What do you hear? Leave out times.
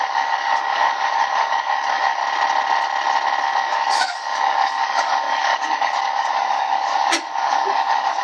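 School bus engine running, heard from inside the bus as a steady drone with a constant whine.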